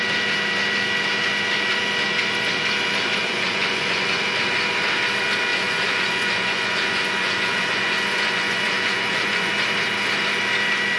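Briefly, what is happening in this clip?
Rice mill machinery running steadily: a dense mechanical rattle with a constant low hum and a high whine over it.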